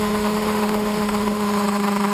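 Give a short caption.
Quadcopter's electric motors and propellers humming steadily, heard from a camera mounted on the multirotor; the pitch shifts a little as the motors change speed.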